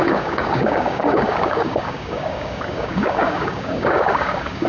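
Hooked fish thrashing and splashing at the water's surface beside the boat during the fight, in irregular bursts of splashing. A sharp click about half a second in.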